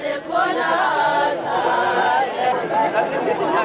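A group of mourners singing a chant together, many voices overlapping with wavering pitch.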